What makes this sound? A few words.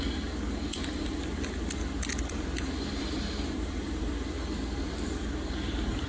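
repair clamps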